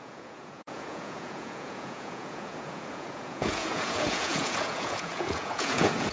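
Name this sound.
water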